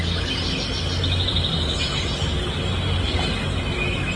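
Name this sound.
bird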